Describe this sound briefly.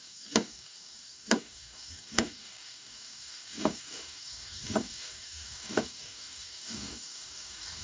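Chicken sizzling steadily in an aluminium British Army mess tin over a fuel-tablet stove.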